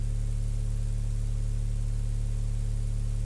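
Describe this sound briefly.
Steady low electrical mains hum with its overtones, under a constant hiss: recording noise with no other sound.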